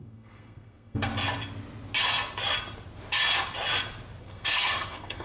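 Pressed-steel toy truck parts being handled and fitted together by gloved hands: four short scraping, rubbing sounds after a quiet first second.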